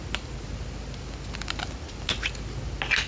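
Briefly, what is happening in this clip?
Sparse light clicks and taps of small plastic bottles and pineapple-shaped toy containers being handled and set down, about ten in all.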